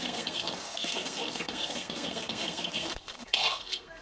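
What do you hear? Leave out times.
Egg fried rice being stir-fried in an iron wok: a metal ladle scraping and tossing the rice in a steady, dense scratching.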